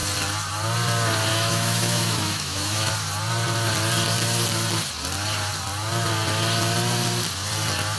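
Backpack brush cutter with nylon trimmer line running at high speed while cutting grass, its engine note dipping and recovering every couple of seconds as the line sweeps into the grass.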